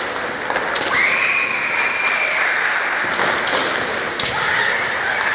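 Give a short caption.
Kendo practice sounds: sharp clacks of bamboo shinai striking and thuds of feet stamping on a wooden floor, scattered throughout. Three long, high-pitched kiai shouts from fencers cut through.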